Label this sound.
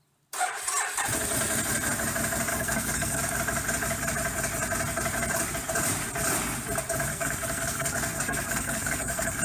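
ATV engine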